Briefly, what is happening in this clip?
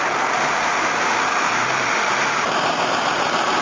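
Farm tractor's diesel engine running steadily.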